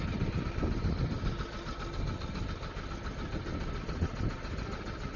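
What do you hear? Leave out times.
A small fishing boat's engine idling steadily as a continuous low rumble, with a faint steady whine above it.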